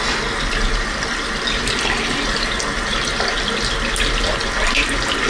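A bathroom faucet runs a thin, steady stream of water into the sink, with a few faint ticks mixed in.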